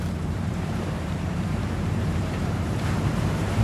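Nissan 4x4's engine running steadily as it drives through a shallow river ford, with water splashing and churning around the wheels. It grows a little louder near the end as the truck comes closer.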